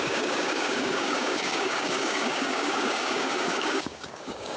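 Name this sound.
stream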